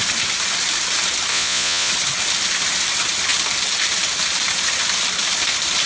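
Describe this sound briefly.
Steady, even hiss of running water, mostly high-pitched with little low rumble.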